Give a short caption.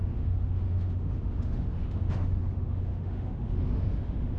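Steady low rumble of wind buffeting the microphone over choppy water, with water lapping around the boat and a few light knocks.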